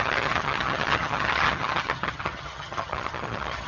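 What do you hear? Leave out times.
Skiff running over choppy water: a steady rush of wind and water against the hull, with a few sharper slaps.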